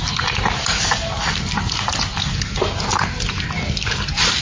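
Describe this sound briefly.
Puppies suckling at their mother dog's teats: faint, irregular wet smacking and clicking.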